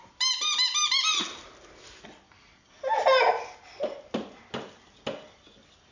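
A quick run of high, squeaky chirps from a baby's activity-saucer toys, about eight in a second, then a few sharp knocks as the hard plastic toys on the tray are struck.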